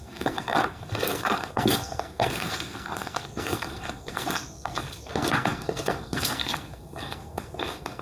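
Slime being kneaded and squished by hand in a plastic bowl as it reaches its set consistency. It makes irregular wet, sticky squelches and smacks, a little louder around the middle.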